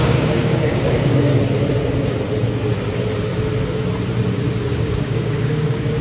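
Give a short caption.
Outdoor background noise: a steady low rumble like motor traffic.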